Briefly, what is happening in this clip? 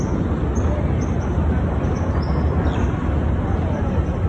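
Steady low rush of wind across a phone microphone on an open chairlift, with faint short high bird chirps scattered through.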